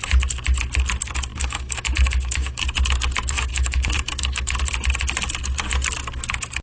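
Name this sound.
keyboard typing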